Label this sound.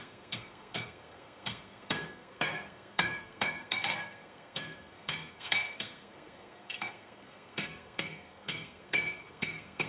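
hammer on anvil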